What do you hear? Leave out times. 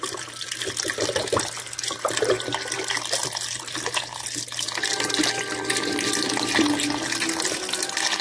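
Beef broth poured from a carton into a pot of browned ground turkey, diced tomatoes and green chilies, making a splashing stream.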